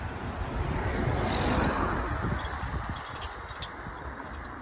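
A road vehicle passing by, its noise swelling to a peak about one and a half seconds in and then fading, over a constant low rumble. Light high-pitched ticks follow in the second half.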